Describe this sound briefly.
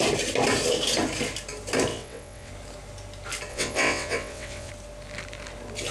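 Wooden spatula scraping and knocking against a metal pot in irregular clatters as pan-fried potatoes are scooped out onto a plate.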